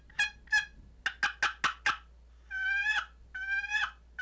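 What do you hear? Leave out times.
Custom African shedua wood box turkey call, its paddle lid scraped across the box edge to give loud strings of turkey-like yelping notes, some runs slow and spaced and some quick and choppy.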